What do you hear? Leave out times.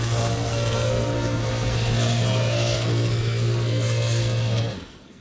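Small petrol engine of lawn-care power equipment running steadily at high speed with a strong rushing hiss.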